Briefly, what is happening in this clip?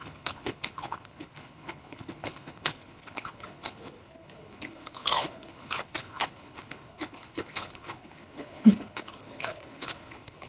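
Chewing and crunching of a breaded, deep-fried chicken cutlet with a soft molten filling.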